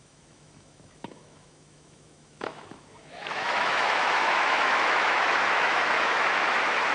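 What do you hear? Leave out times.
Tennis rally.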